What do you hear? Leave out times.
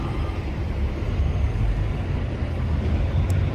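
Low rumble of road traffic.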